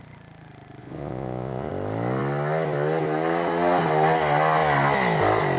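Dirt bike engine revving on a steep rutted climb, its pitch rising and falling with the throttle. It gets louder from about half a second in and is loudest as the bike passes close by, then eases off near the end.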